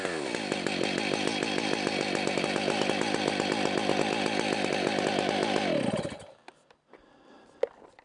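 Stihl MS 880 Magnum chainsaw's big two-stroke single-cylinder engine dropping from a rev to idle, idling with an even pulse, then switched off about six seconds in and running down. A single sharp click follows in the quiet near the end.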